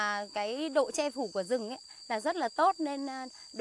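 A woman speaking Vietnamese, over a steady high-pitched drone of insects in the background.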